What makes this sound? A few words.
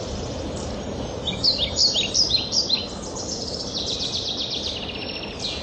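bird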